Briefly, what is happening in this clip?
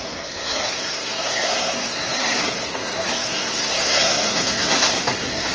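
Double-stack intermodal freight train's container well cars rolling past close by at speed, wheels clattering rhythmically over rail joints, with a steady metallic wheel squeal running under the clatter.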